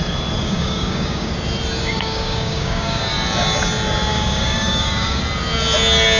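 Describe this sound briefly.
Small electric RC plane motor and propeller running steadily, a faint high whine that wavers a little in pitch over a low wind rumble.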